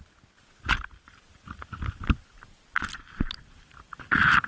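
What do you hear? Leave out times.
Underwater sound heard through a GoPro's waterproof housing as a fishing magnet on its rope is lowered into a dock: irregular muffled knocks and clicks of the magnet and camera bumping against the submerged concrete dock wall.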